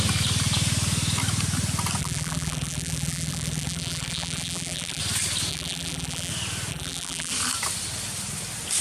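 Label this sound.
ambience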